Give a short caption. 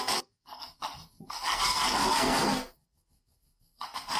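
Knife sawing through the crusts of a stack of white bread slices on a wooden cutting board.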